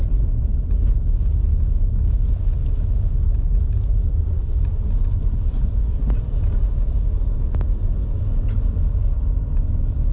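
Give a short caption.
Steady low rumble of a car on the move, heard from inside the cabin: engine and tyre noise at an even, unhurried pace.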